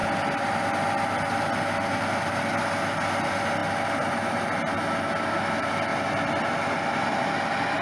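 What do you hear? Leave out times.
John Deere combine harvester running while harvesting wheat.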